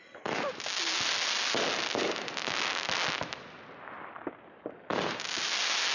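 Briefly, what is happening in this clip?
Fireworks going off.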